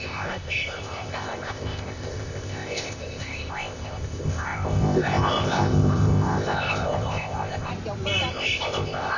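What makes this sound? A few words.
motorbike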